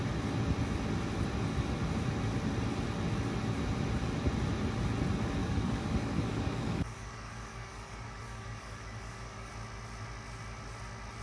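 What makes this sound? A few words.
machine hum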